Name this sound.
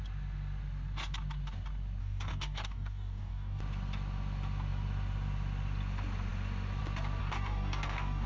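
tractor engine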